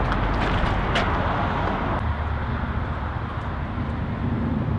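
Steady outdoor background of road traffic, a low even rumble, with a sharp click about a second in.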